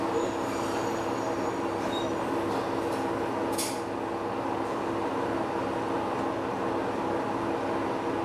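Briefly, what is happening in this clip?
Diesel railcar heard from its rear driver's cab, running steadily.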